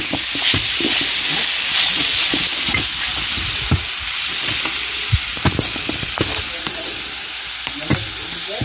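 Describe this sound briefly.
Chopped cabbage with tomato, onion, garlic and bell pepper sizzling in oil in a frying pan during a quick sauté, stirred, with short scrapes and knocks of the utensil against the pan. The sizzle grows slowly quieter.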